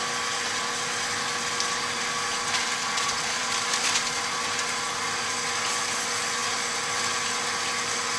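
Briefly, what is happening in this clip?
Steady hum of bakery machinery with a few sharp metal knocks.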